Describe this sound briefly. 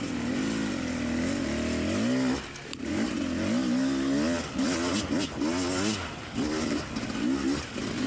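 Enduro motorcycle engine being ridden hard, its pitch rising and falling over and over with throttle and gear changes.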